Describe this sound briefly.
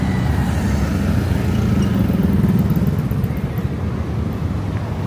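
City street traffic: cars passing on the road.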